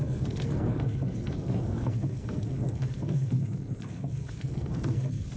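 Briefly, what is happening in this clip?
Water rushing and splashing along the hull of an outrigger canoe under paddle, with wind on the microphone and a steady low hum throughout.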